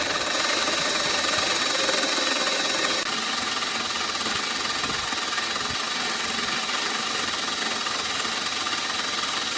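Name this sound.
CNC mill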